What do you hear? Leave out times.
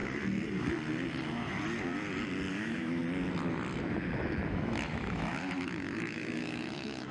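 Several motocross dirt bikes racing on a dirt track, their engines revving up and down as the riders work the throttle through jumps and corners.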